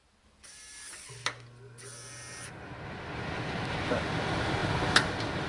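SwitchBot button pushers whir briefly twice and click as they press the range hood's button. The stove fan starts with a low hum, and its rush of air builds over a few seconds to a steady level. There is one sharp click near the end.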